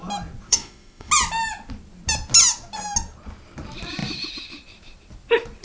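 A dog's squeaky toy squeaking again and again as the dog chews it, about eight short squeaks with a falling pitch in quick succession, then a softer rustle and one more squeak near the end.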